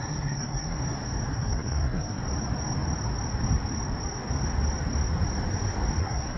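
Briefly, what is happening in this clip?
Crickets trilling in one steady, unbroken high tone, over a low rumble.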